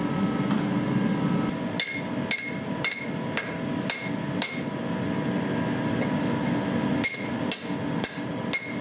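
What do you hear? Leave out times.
Steady drone of a hydraulic forging press running while a hot steel billet is squeezed between its dies.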